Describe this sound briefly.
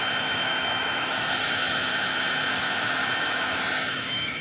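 Electric heat gun running steadily, its fan blowing hot air with an even whoosh and a faint high whine, as it heats a vinyl convertible top to shrink out wrinkles.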